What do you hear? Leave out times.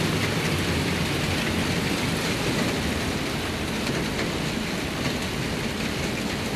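Heavy thunderstorm downpour, rain hissing steadily on the ground and cars.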